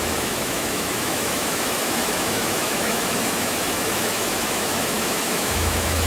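A steady rushing noise like falling water. A low hum joins it about five and a half seconds in.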